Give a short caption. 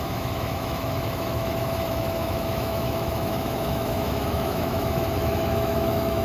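Large diesel farm machine running steadily under harvest work, with a steady whine over the engine noise.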